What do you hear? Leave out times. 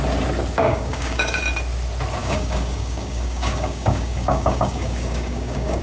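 Potato chunks sizzling as they fry in oil in a nonstick skillet, with a spatula scraping and knocking against the pan several times as the potatoes are stirred and lifted out onto a plate.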